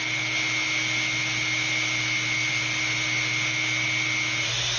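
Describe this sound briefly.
Magnetic drill press motor running an annular cutter through steel plate. Its whine sinks in pitch as the cutter is fed in under load and climbs back each time the feed eases, several times over.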